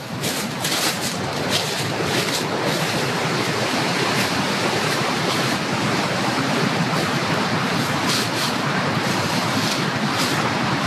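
A steady rushing hiss, like wind through the forest, with a few short crisp crunches of dry leaves and twigs as someone moves through the leaf litter.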